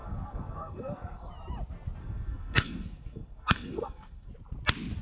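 Snow geese calling with a chattering of rising and falling honks, then three shotgun shots in quick succession, roughly a second apart, in the second half.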